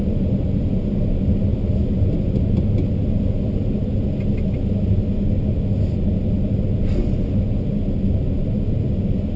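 Steady low rumble of airflow around an ASK-21 glider's canopy and fuselage in flight, heard inside the cockpit.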